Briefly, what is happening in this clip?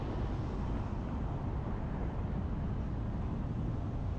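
Steady wind rumble buffeting a microphone mounted on the hood of a moving car, mixed with the car's tyre and road noise as it drives along a city street.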